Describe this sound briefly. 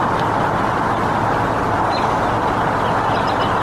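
Steady low background rumble of outdoor noise, with small songbirds chirping faintly here and there.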